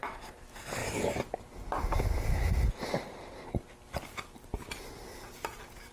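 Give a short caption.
Marking gauge cutter scraping along the edge of a wooden board, scoring a layout line in faint scratchy strokes, with a few light clicks.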